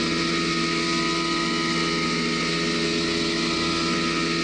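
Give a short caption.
Haas Mini Mill 2 CNC vertical mill cutting a 6 mm steel plate under flood coolant. There is a steady machining hum with several held tones, over the hiss of the coolant spray.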